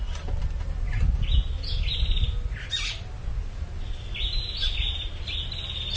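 Bird chirping, a series of short high calls repeated more densely in the second half, over a steady low rumble. There is a faint click about two and a half seconds in.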